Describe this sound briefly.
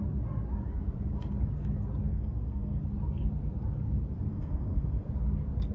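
A few faint clicks of a screwdriver working at a screw on a marine compass housing, over a steady low rumble with a faint hum.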